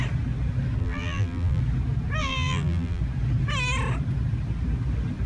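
Domestic cat meowing four times, short calls a little over a second apart, the second one fainter, over a steady low background rumble.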